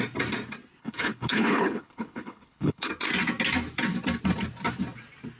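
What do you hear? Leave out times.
Steel pieces handled on a steel plate: several bursts of metal-on-metal clinking and scraping, separated by short pauses.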